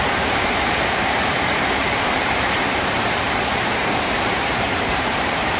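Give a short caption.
Steady rain falling on trees and corrugated metal roofs, an even hiss with no let-up.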